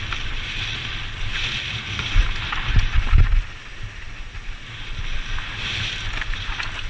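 Mountain bike descending a dirt forest trail at speed: tyres rolling on dirt and the bike rattling over the rough ground, with wind noise on the camera microphone. Heavy thumps a little over two and a half seconds in as the bike hits bumps.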